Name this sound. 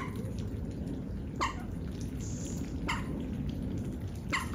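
bird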